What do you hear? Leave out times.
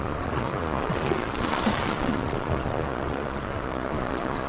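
Mediterranean sea waves washing against a rocky shore, with wind on the microphone.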